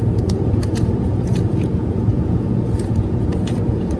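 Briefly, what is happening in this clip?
Mini 3x3 plastic puzzle cube being turned by hand.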